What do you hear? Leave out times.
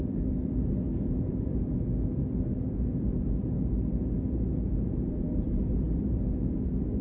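Cabin noise inside an Airbus A320neo taxiing after landing: a steady low rumble from the ground roll and its Pratt & Whitney PW1100G geared turbofan engines at idle.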